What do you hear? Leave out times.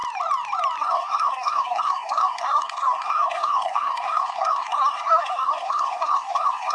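A siren sounding in fast, evenly repeated pitch sweeps, steady and loud throughout.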